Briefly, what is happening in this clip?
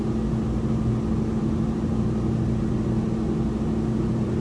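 Room tone: a steady low hum holding a few constant tones under a faint hiss.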